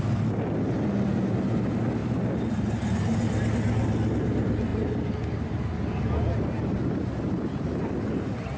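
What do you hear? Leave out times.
Cars rolling slowly past one after another, their engines running at low speed.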